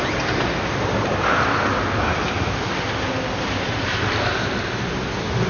church ambience, Rovinj
sounds of tourists wandering through the church in Rovinj
Rovinj, Croatia, 2 September 2011, 12:00